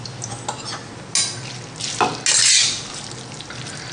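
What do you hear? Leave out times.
Cooked noodles being stirred with a metal fork in a stainless-steel mesh strainer sitting in ice water: water sloshing and dripping, with scattered sharp clinks of the fork against the strainer.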